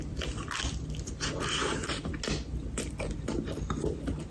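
A person chewing a flaky, cream-filled lobster tail pastry, with several faint crisp crunches of the crust.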